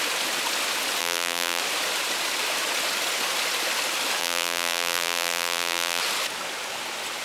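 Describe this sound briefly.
A small rocky stream cascading down over boulders.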